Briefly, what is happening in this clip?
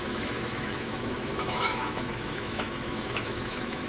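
Batter-coated boiled potatoes deep-frying in hot oil in a kadhai, a steady sizzle.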